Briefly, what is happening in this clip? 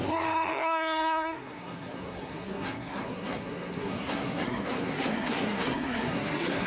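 Diesel-hauled passenger train passing close by, wheels clattering over the rail joints.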